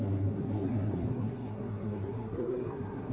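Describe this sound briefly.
Electric train running on the rails, heard from just behind the driver's cab window: a steady rumble of wheels and track.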